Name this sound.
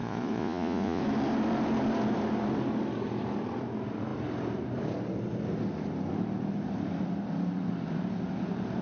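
race car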